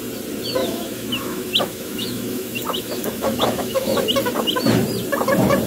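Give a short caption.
Bantam chickens clucking softly and low while dust bathing in dry dirt, with runs of quick, high, short chirps throughout and a few brief scuffing rustles.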